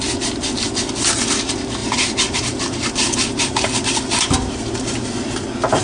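Gloved hands scraping and rubbing as the old kitchen sink strainer basket is worked free of the drain hole under the sink: a run of small scratchy clicks, with two sharper knocks, one about four and a half seconds in and one near the end. A steady low hum runs underneath.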